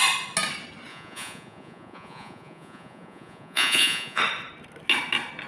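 Metal spoon and fork clinking against plates while sauce is served: a few sharp clinks in the first second and a half, then a louder cluster of clinks about four seconds in and another a little after five seconds.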